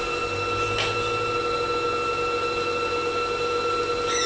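Pfaff Smarter 260c sewing machine's motor running steadily to wind a bobbin, a steady whine. There is a light click about half a second in.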